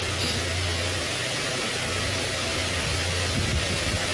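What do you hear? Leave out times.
Steady background noise: an even hiss over a low hum, of the kind a running electric fan or air conditioner makes in a room.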